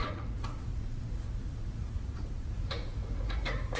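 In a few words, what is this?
wrench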